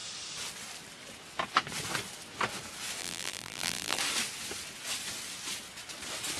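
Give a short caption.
Foam sleeping pad rustling and crinkling in irregular bursts as it is unrolled and handled on a bamboo slat floor.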